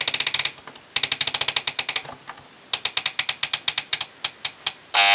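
Vintage Wigo alarm clock's time-setting mechanism ratcheting in three runs of rapid clicks, about nine a second, as the time is stepped forward. A little over four and a half seconds in, the alarm goes off with a loud, steady electric buzz.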